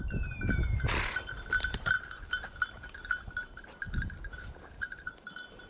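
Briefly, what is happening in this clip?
Bells on hunting dogs' collars ringing and jingling steadily as the dogs move through heather.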